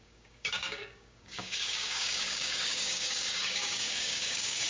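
A few light knocks as a stainless steel stock pot is set in the kitchen sink. The faucet then comes on, and cold water runs steadily into the pot over beef bones to cover them for the first boil, a step louder near the end.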